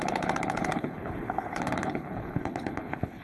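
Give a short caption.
MG-42 8mm machine gun firing in rapid bursts, its shots coming so fast they run together.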